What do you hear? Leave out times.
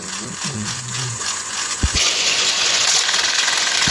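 Battery-powered Thomas & Friends toy engines running, a steady motor whir with the wheels straining on plastic track as they push against each other, and sharp clicks and plastic clatter from the toys and track being handled.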